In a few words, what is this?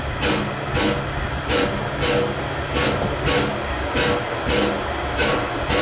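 steam locomotive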